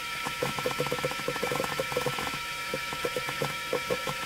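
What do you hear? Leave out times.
Rapid, dense clicking of a computer mouse and keyboard in sped-up desktop audio, over a steady hum with a few constant tones.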